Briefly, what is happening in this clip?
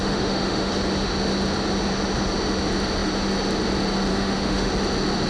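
An R44 subway car running at speed, heard from inside the car: a loud, steady rumble of the moving train with a constant low hum and a thin high whine.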